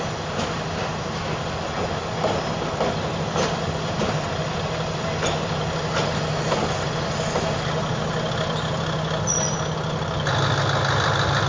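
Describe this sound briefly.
Shimabara Railway KiHa 22 diesel railcar running slowly past with a steady low engine drone and scattered clicks.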